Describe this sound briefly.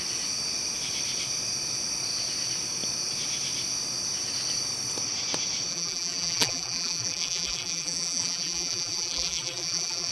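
Insects chirping.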